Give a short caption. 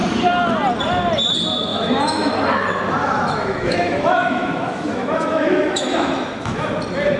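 Basketball game sounds in a large gym hall: a ball bouncing on the court amid players' and spectators' voices calling out, all with the hall's echo.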